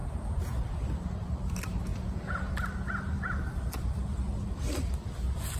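Hand pruners snipping small shoots off a young peach tree: two sharp clicks, about two and four seconds in, over a faint steady background. Between the clicks a distant bird gives four quick calls.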